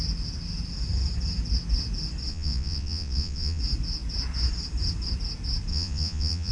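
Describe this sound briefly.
Night insects, crickets, chirping in a steady, high-pitched, rapidly pulsing trill over a low background rumble.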